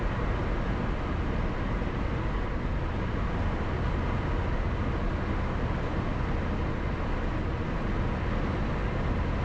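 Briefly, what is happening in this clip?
Steady road and wind noise of a vehicle cruising at highway speed: a constant low rumble with a faint steady hum above it, unchanging throughout.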